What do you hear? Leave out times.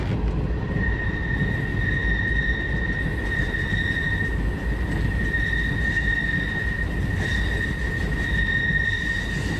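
Passenger train's steel wheels squealing against the rails on a curve, over the steady rumble of the rolling train.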